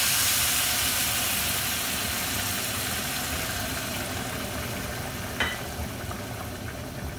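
Broth poured into a hot pan of frying rice and vegetables, hissing and sizzling loudly as it hits the pan. The hiss slowly dies down as the pan fills. There is one short knock about five and a half seconds in.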